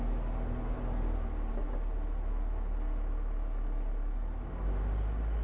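Isuzu NPS81UHH truck's 4.8-litre 4HL1 turbo-diesel engine running steadily under load, driving the truck through soft sand in four-wheel-drive high range.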